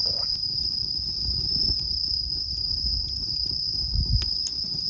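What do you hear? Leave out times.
Insects trilling in one steady, unbroken high-pitched note, with a few sharp clicks scattered through it.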